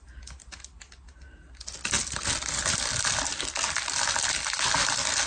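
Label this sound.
plastic wrapping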